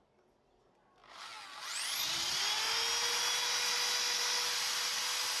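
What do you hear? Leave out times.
Bosch electric drill boring a hole into a wooden frame joint.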